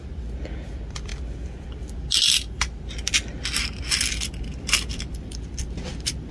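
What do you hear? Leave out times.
Small glass Gem Duo beads rattling and sliding as they are tipped from a plastic triangle bead tray into a small plastic bead box.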